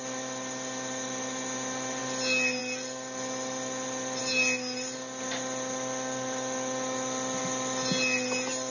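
Wood glue squeezed from a plastic bottle in three short hissing spurts, over a steady hum with several overtones. Near the end a rapid run of light sharp taps begins, a hammer tapping a branch-slice tabletop down onto a log base.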